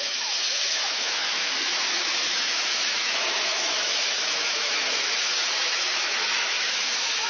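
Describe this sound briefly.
Steam locomotive releasing steam.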